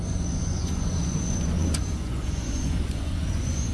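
Steady low engine rumble, with a faint steady high tone above it. A couple of light plastic clicks come as AA batteries are fitted into a toy train tender's battery compartment, one about two seconds in.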